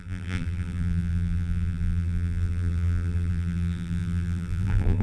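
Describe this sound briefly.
Motorcycle collision with a car on a wet road.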